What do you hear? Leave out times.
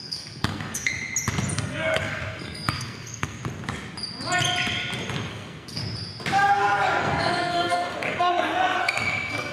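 Game sound from an indoor basketball court: a basketball bouncing on the hardwood floor in short sharp knocks among indistinct players' voices, in the echo of a large gym.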